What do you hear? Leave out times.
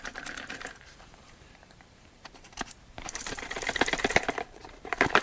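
Retail packaging of a vape tank being handled and opened by hand: cardboard and plastic rustling and scraping.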